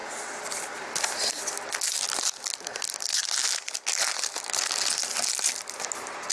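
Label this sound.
card pack wrapper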